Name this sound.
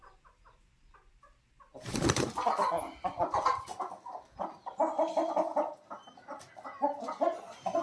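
rooster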